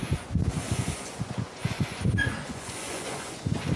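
Microphone handling noise: irregular low thumps and rustling, with a short faint squeak about two and a half seconds in.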